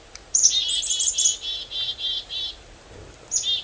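A songbird singing faintly: a quick run of high chirps, about five a second, that lasts about two seconds, then a second run starting near the end.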